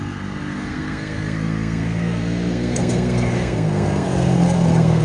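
Polaris RZR 170's single-cylinder four-stroke engine, freshly rebuilt with a new cylinder and Wiseco piston, running at steady throttle as the mini side-by-side drives closer, growing louder toward the end.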